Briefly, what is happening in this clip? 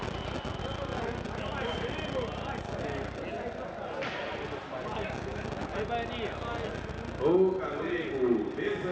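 Steady chatter of a crowd of spectators, many voices talking at once without any single clear speaker.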